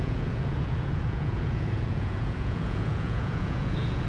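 Steady low rumble of a vehicle moving through city street traffic.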